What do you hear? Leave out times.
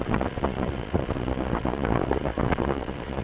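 Motorcycle riding along a gravel road: its engine runs at a steady low hum under heavy wind noise on the microphone, with a constant crackle of gravel under the tyres.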